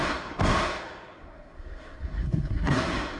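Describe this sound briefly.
Three gunshots.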